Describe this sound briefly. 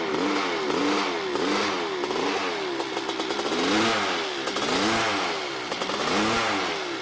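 Yamaha dirt bike engine revved in repeated throttle blips.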